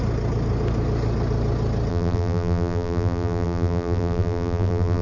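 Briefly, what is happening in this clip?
A steady low mechanical hum that holds at one even level throughout.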